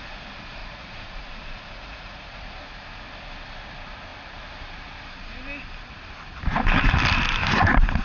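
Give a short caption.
Air rushing steadily past an action camera's microphone in paragliding flight.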